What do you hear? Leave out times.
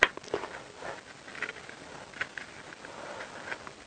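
Dipstick filler cap being screwed by hand into the engine's clutch cover.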